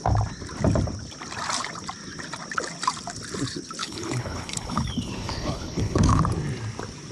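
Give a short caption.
Irregular knocks and bumps of a person shifting their body and legs in a plastic sit-on-top kayak, with light water movement against the hull.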